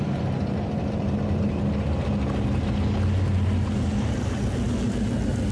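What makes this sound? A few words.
car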